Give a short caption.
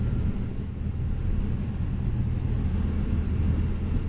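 Yamaha motorcycle engine pulling steadily at cruising speed, heard from the rider's own bike under heavy wind rush on the microphone.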